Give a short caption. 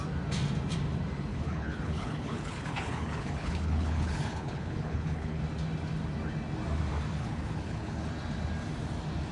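Freight cars rolling past at close range: a steady low rumble of steel wheels on rail that swells and eases as the trucks go by, with a few sharp clicks.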